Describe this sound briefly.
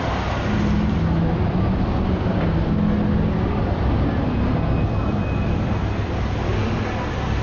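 Shopping-mall atrium ambience: a steady din of indistinct voices over a strong low rumble, with no single sound standing out.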